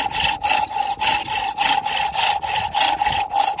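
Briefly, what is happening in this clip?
Wood being cut on a foot-powered pole lathe.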